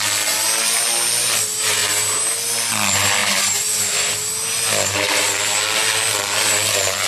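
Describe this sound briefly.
450-size electric RC helicopter in flight: the motor, gears and rotor whine and buzz, the pitch rising and falling again and again as it manoeuvres, over a steady very high whine.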